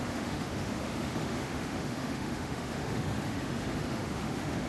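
Floodwater rushing and churning down a rocky channel: a loud, steady rush of water that cuts off abruptly at the end.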